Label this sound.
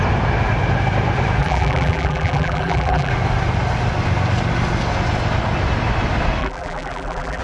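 train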